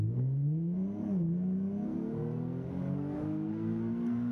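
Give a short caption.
2009 Nissan 370Z's 3.7-litre V6 heard from inside the cabin through a Fast Intentions exhaust with carbon-fibre resonators and non-resonated high-flow cats. It idles.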